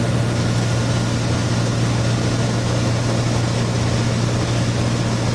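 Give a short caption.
Single-engine high-wing light aircraft in cruise, its engine and propeller running steadily as heard inside the cabin: a strong low hum over an even rushing noise, with no change in pitch or level.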